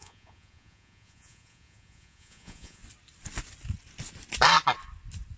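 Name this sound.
chicken wings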